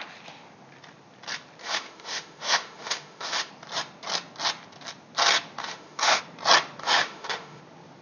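Table knife spreading butter on a slice of toast: a run of short rasping scrapes, about two to three strokes a second, starting after about a second and a half.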